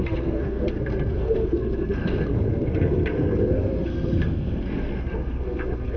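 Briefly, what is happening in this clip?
Underwater sound picked up by a camera inside a shark cage: a steady low rumble and bubbling wash from the divers' air, with scattered small clicks.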